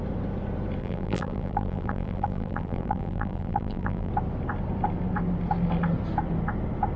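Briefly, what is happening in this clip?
Scania truck engine running steadily in the cab.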